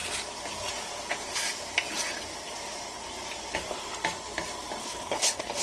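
A spoon stirring jambalaya in a cooking pot, with scattered light clicks and scrapes against the pot, over a steady sizzle.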